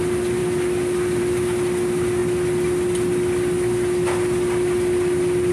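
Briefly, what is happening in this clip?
Steady machinery hum on a fishing boat, running evenly with one constant droning tone.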